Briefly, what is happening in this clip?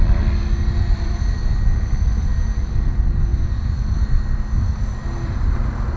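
HK450GT electric RC helicopter in flight: the steady whir of its rotor blades with a faint high whine from its Align 430XL brushless motor, under a heavy low rumble.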